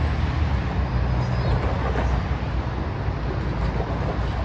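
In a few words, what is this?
traffic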